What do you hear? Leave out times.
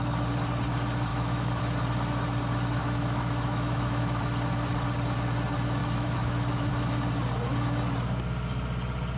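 Diesel engine of a Kubota rice combine harvester running steadily under load, a constant low drone with a steady hum. The sound shifts abruptly a few times.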